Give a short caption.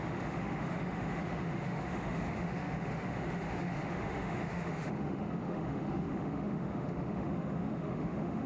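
Steady cabin noise of a Boeing 747-400 in cruise: the even, deep rush of engines and airflow heard from a window seat.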